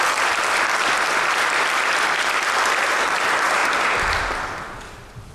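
Audience applauding, fading out over the last second or two.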